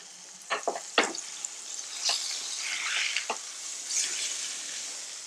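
Ribeye steak and melted butter with garlic sizzling in a hot pan, a steady hiss with several sharp clicks scattered through, the loudest about a second in.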